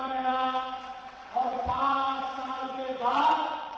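A man's voice through podium microphones, speaking in long drawn-out phrases with held, chant-like vowels that glide between pitches.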